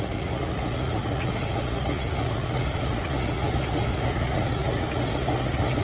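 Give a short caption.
Vought F4U-7 Corsair's Pratt & Whitney R-2800 18-cylinder radial engine and propeller running at low taxi power with a rapid, even beat.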